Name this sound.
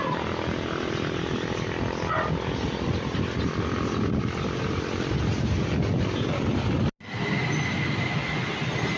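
road traffic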